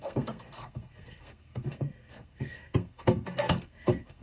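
Light plastic clicks and taps, irregular and a few at a time, as the removable superstructure section of a 1/144 scale RC destroyer model is handled and seated back onto the hull.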